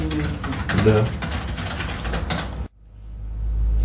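A burst of rapid, light clicks of typing on a keyboard. About three seconds in, the sound cuts out abruptly, and a low hum then swells up.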